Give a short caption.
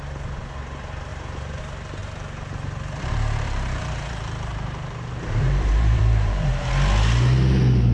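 A Mercedes-Benz A-Class hatchback drives past close by from behind and on ahead down the street.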